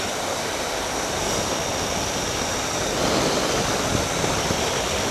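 Wind rushing over the microphone while riding a Triumph Tiger 800 XCx on a dirt road, with the bike's three-cylinder engine running steadily underneath.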